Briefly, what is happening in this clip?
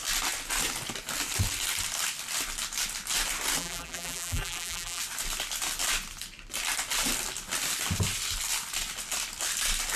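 Foil trading-card pack wrappers crinkling and crackling as packs are torn open and handled by hand, with occasional soft knocks.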